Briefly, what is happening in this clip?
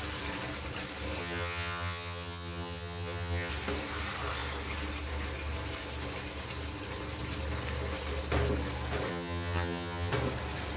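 Chicken curry sizzling in a frying pan while it is stirred with a spatula.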